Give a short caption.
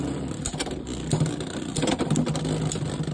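Two Beyblade X spinning tops, Helm Knight and Tail Viper, whirring steadily as they spin in a plastic Beyblade X stadium mid-battle. Irregular sharp clacks come through it as they hit each other and the stadium.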